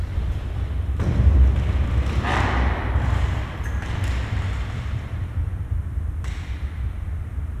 Colloredo-Mansfeld Palace Praha, Česká republika - In the Dancing Hall
The dance hall of the half-forgotten Baroque palace near Charles Bridge. It was built around 1735 for the Prince Vinzenz Paul Mansfeld. Sculptures on the portal and a fountain with a statue of Neptune in the courtyard were most likely made in Matiáš Braun’s workshop. In mid-19th century a neighbouring house was attached to the Palace and a passage was created on the right side of the main façade.
Praha-Old Town, Czech Republic